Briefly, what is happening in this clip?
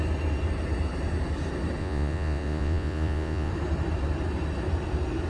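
Steady cruise noise inside a Boeing 737-800 cabin: a deep rumble under a rush of air.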